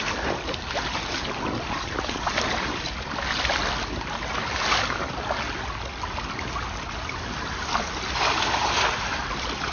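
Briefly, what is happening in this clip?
River water sloshing and trickling as a fishing net is handled and hauled in by a man wading in the current, over a steady rush with a low rumble beneath.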